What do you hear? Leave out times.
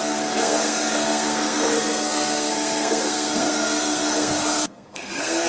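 Small electric pressure washer's motor and pump running with a steady whine and the hiss of the spray.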